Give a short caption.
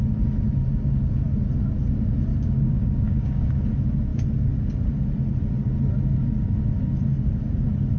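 Steady low rumble inside the cabin of an Airbus A350-900 taxiing before takeoff: its Rolls-Royce Trent XWB engines at low thrust, together with the cabin air, with a few faint taps.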